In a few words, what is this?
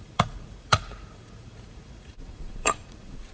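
wood chopping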